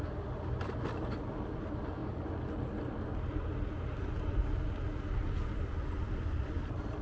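Steady road and wind noise from a mountain bike being ridden along a road, heaviest in the low rumble, with a few faint ticks about a second in.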